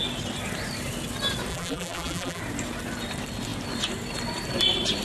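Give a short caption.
A flock of house crows giving short scattered caws while feeding.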